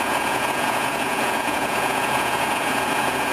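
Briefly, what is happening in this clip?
Horizontal boring mill running steadily while it machines a milling vise, a constant whine of several tones over the noise of the cut.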